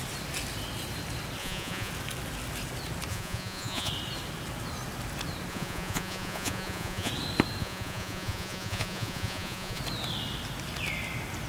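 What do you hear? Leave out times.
Outdoor ambience.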